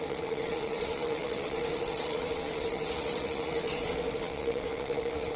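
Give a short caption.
Hydraulic power unit of a multi-layer plywood hot press running.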